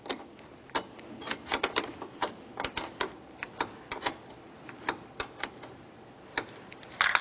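A wrench tightening the nut on a car battery's negative terminal clamp: a string of sharp, irregular metallic clicks, about two or three a second, then a short rattle near the end.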